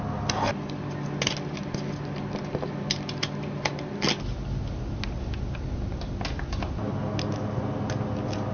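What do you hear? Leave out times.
Small neodymium magnetic balls clicking and snapping against each other as fingers press them into a cube, in scattered sharp clicks of uneven loudness.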